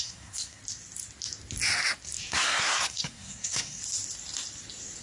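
Paper tissue crackling and rustling as a newborn kitten is held and rubbed through it, with a scatter of small clicks and two longer crinkling rustles about two and three seconds in.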